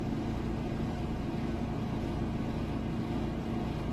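Steady low hum and hiss of background room noise, with no distinct clicks or knocks.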